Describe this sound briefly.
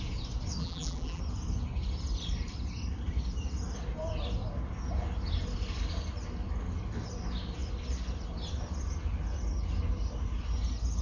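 Birds chirping and twittering, a stream of short high calls that runs on throughout, over a low steady rumble.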